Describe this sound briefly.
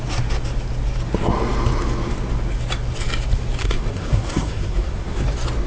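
Kraft cardstock rustling and scraping, with faint scattered taps, as hands press and slide box-card pieces into place over a steady low hum.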